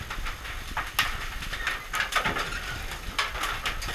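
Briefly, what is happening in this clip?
Irregular knocks and clicks as a plank wooden door is handled and its metal sliding bolt latch is worked.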